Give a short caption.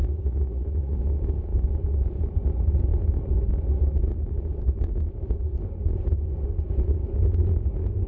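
Wind buffeting the microphone of a racing cyclist's camera at speed: a steady low rumble with tyre and road noise under it, and occasional faint clicks.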